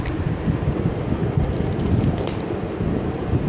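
Biting into and chewing a crispy batter-fried chicken leg, the coating crunching softly, with a couple of faint sharper crackles, over a steady background hiss.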